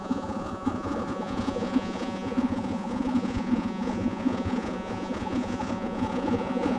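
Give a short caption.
Boeing 737 MAX 8's CFM LEAP-1B turbofan engines running at taxi power: a steady jet whine with several held tones.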